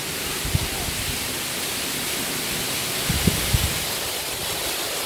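Steady outdoor hiss with low rumbles of wind buffeting the phone's microphone, once about half a second in and again near the middle.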